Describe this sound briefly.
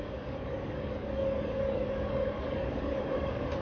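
Running sound inside a passenger car of a JR East E231-0 series electric train: a steady rumble of wheels on rail with the low hum of the motors. The motor tones climb slowly in pitch and grow a little louder over the stretch.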